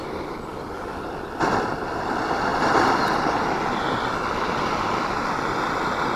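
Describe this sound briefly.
Small gas canister camping stove burning under a metal mug: a sharp click.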